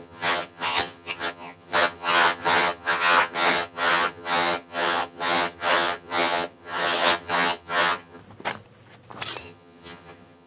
Stepping on/crushing small plastic particles
Crushing small plastic items with a shoe on concrete floor. Only effect applied is a 100Hz highpass.